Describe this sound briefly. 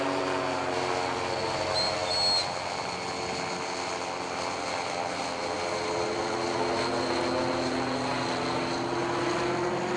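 Microlight trike's automobile-conversion engine and propeller droning steadily as the aircraft moves past, with shifting pitch and swirling tone.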